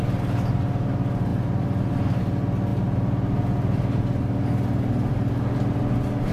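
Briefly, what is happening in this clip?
Route bus driving on a winding road, heard from inside the cabin near the front: a steady, loud diesel engine drone that shifts slightly as the bus slows and pulls through the curves.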